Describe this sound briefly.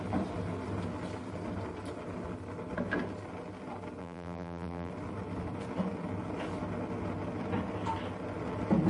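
A steady low machine-like hum.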